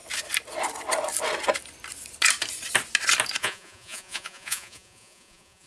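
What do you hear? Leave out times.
Hikvision mini dome camera and its plastic mounting base being handled.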